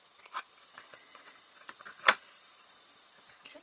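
Light taps and clicks of thin MDF craft pieces being handled, with one sharp knock a little past halfway as the MDF side panel is fitted onto the glued assembly.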